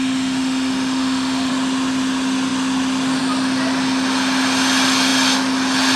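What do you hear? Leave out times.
Hot air rework station blowing steadily, with a steady low hum, as its nozzle heats a backlight IC for soldering onto a MacBook logic board.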